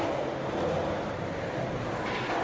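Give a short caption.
Skateboard wheels rolling on asphalt.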